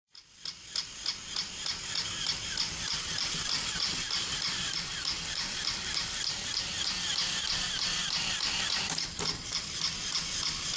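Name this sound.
toy motor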